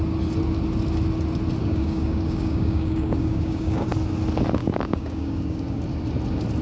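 Inside a moving long-distance bus: steady engine and road rumble with a constant hum, and a few short clicks about three and a half to four and a half seconds in.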